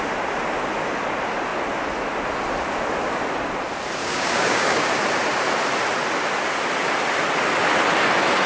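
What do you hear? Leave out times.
Sea surf washing onto a sandy beach: a steady rush of waves.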